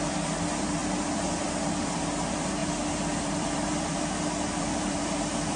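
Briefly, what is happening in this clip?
Abrasive blast cabinet: the hissing rush of the blast gun on a chrome bumper over-rider, over a steady machine hum.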